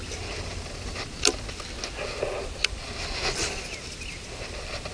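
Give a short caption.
Low rumbling handling and wind noise on a head-mounted camera, broken by a few sharp clicks from the baitcasting reel and rod.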